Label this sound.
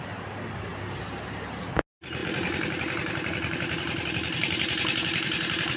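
engine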